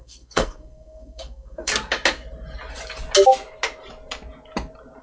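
Scattered light clicks and ticks, about half a dozen, the loudest about three and a half seconds in, over a faint steady tone that sets in about one and a half seconds in.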